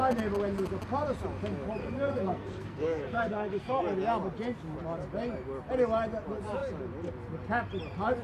neoscenes: speakers corner, Botanic Garden
Sydney NSW, Australia